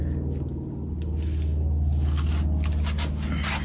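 Pliers working on a bare metal gear-shift lever, making a few light clicks and scrapes, over a steady low hum.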